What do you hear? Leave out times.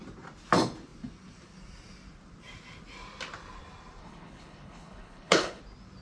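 Metal spreader parts clinking and knocking on a wooden workbench while being unpacked from plastic wrapping, with the wrap rustling.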